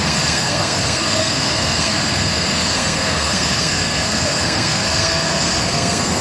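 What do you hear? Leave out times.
Airbus H135 helicopter's twin Pratt & Whitney PW206B3 turboshaft engines and main rotor running on the ground ahead of take-off.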